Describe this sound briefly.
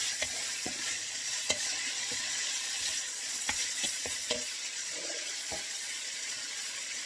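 Sliced beef frying with shallots in a nonstick pan over medium-high heat: a steady sizzle.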